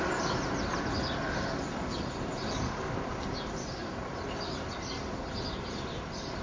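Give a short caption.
Small birds singing in quick, high chirping notes over a faint low rumble from the approaching autocoach train, which eases off slightly.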